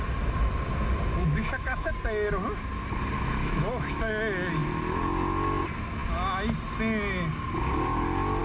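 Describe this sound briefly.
Segway Snarler 570 ATV's single-cylinder engine running under way on a dirt trail, its pitch rising and falling with the throttle.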